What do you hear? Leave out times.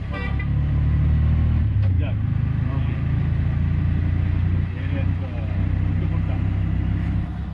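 Auto-rickshaw engine running as it drives, heard from inside the open cabin.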